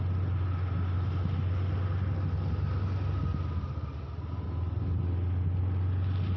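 Steady low drone of a vehicle engine running at low speed, mixed with road and wind noise, dipping slightly for a moment about halfway through.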